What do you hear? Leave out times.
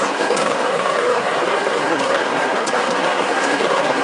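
Locomotive running, heard from inside its cab: a loud, steady mechanical drone with a constant held tone and no chuffing rhythm, and a few faint clicks in the later part.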